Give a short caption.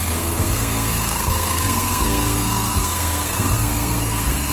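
Corded drill running a hole saw that is cutting through the bus's side wall, a steady grinding whir with no break.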